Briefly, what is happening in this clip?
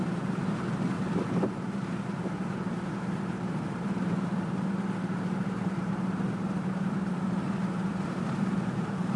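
Steady road and engine noise heard inside a car's cabin while driving on a highway, a constant low drone.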